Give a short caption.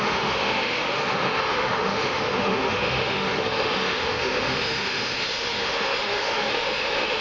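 A Dash 8-Q400's two Pratt & Whitney Canada PW150A turboprop engines running with the propellers turning as the aircraft taxis. The sound is a steady, loud drone with a thin high whine that drifts slowly up and down in pitch.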